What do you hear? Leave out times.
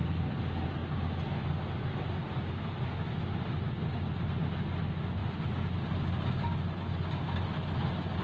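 Rice combine harvester running steadily as it cuts through the standing rice, its engine and machinery making a continuous mechanical din.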